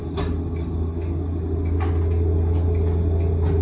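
Compact tractor engine running steadily, a low hum heard through window glass that grows slowly louder as the tractor pushes snow toward the house, with a few faint ticks.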